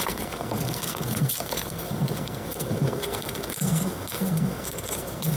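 A stack of small paper photo cards being thumbed through and shifted by hand: faint paper rustling with scattered light clicks as the cards slide and tap against each other.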